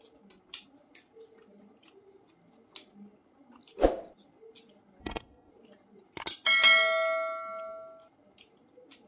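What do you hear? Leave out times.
Eating rice and curry by hand: soft squelching and chewing, with a few sharp knocks.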